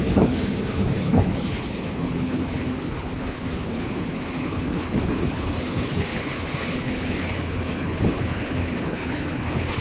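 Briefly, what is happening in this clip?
Airport apron noise: a steady engine hum from ground service vehicles and equipment around a parked airliner.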